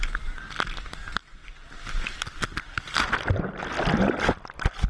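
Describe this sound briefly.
Sea water splashing close on the microphone as a wader runs into the surf.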